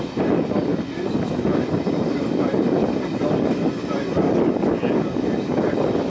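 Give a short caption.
Steam-hauled excursion train in motion heard from the locomotive's side window: a continuous rumble and rush of wheels on rail and wind, with a rough, irregular clatter as the train runs close alongside a standing train of coal hopper wagons.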